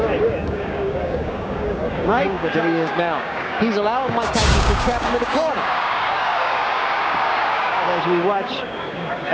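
Boxing arena broadcast sound: a heavy thump about four and a half seconds in as a fighter is knocked down, then the crowd noise swells for a few seconds. Men's voices carry on underneath.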